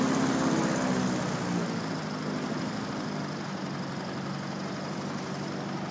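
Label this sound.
airboat engine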